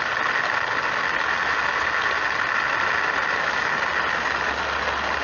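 Steady background hum and hiss, even and unchanging, with no distinct events.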